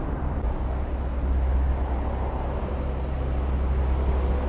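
Steady city traffic noise with a strong low rumble and no distinct events.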